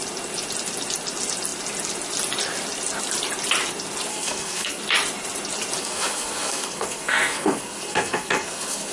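Wooden spoon stirring chicken curry in a metal sauté pan, with a few short knocks and scrapes of the spoon against the pan, more of them near the end, over a quiet steady sizzle from the hot pan.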